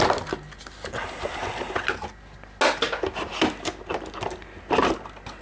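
Packaging being handled as an LED terrarium lamp is pulled out of it: irregular knocks and clicks with some rustling.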